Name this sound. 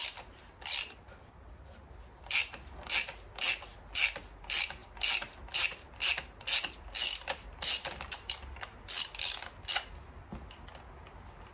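ratchet wrench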